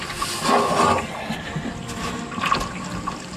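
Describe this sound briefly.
Water and mud sloshing and splashing around a canoe as a person wades and works at its side, with a few knocks on the hull.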